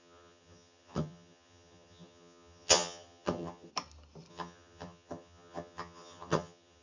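A screwdriver turning the screws in the plastic battery-cover case of a Fluke 1651B tester: a series of sharp clicks and knocks, the loudest about two and a half seconds in, followed by a quick run of them.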